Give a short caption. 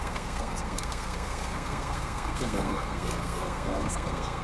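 Crane engine idling steadily in the background.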